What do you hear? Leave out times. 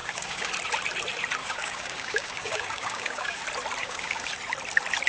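Shallow river running over a stony, pebbly bed: a steady rush of water with many small gurgles and splashes.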